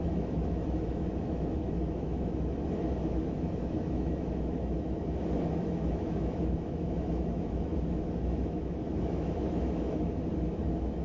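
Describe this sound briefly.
Single Pratt & Whitney PT6A turboprop engine and propeller of a Pilatus PC-12 running steadily on the ground, heard from inside the cabin as a loud, even drone with a few steady tones.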